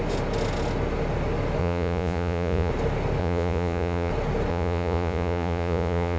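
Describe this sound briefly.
Engine of a 1981 East German ferry running steadily under way: a continuous drone with a steady hum.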